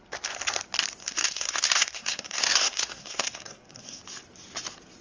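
Trading-card pack wrapper crinkling and tearing open: a quick run of crackles, loudest in the middle, dying down about three and a half seconds in.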